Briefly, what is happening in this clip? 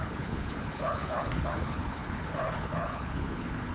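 A dog barking in short, clipped yaps, mostly in pairs, over wind rumbling on the microphone.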